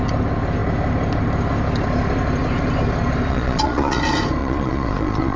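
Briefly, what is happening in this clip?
A boat engine running steadily, a constant low drone with a steady hum of tones.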